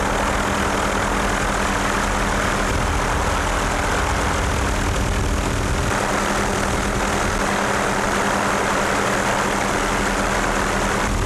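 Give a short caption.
Helicopter in flight: a steady engine and rotor drone with several constant hum tones under it, its balance shifting slightly a few times.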